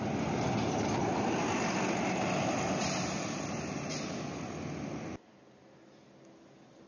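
Volvo B9TL double-decker diesel bus driving past, its engine and road noise growing loudest about one and a half seconds in and fading as it moves away. The sound cuts off abruptly a little over four and a half seconds in, leaving faint room tone.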